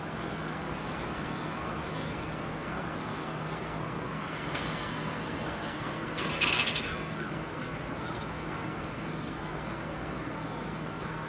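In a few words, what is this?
jet airliner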